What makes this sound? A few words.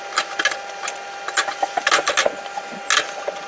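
frying pan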